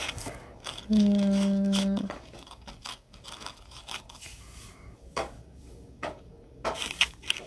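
Small clicks and rustles of beads and metal buttons being picked up and moved on a tabletop. About half a second in comes a brief, even, hummed "mmm" from a person thinking it over.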